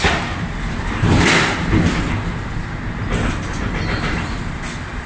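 Scania V8 560 truck's V8 diesel engine running low and steady as the tractor unit pulls a container trailer slowly forward. Several short hissing bursts break through, the loudest about one and a half seconds in.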